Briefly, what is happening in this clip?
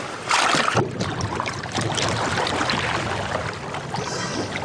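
Choppy open sea water splashing and sloshing in uneven swells, with wind buffeting the microphone.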